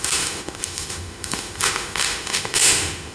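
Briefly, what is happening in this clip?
Thin plastic wrappers on a bundle of soft clay packs crinkling and rustling as they are handled, cut open with scissors and peeled off. Irregular sharp crackles and snips stand out over the rustle.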